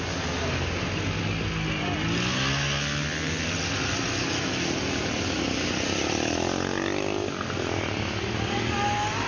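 Several motorcycle engines running together at low revs. Engine pitch rises and falls twice, around two seconds in and again around six to seven seconds in, as bikes are revved.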